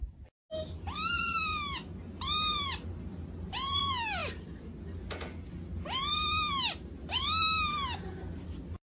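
Grey kitten meowing five times: high-pitched calls, each rising then falling in pitch, over a low steady background hum.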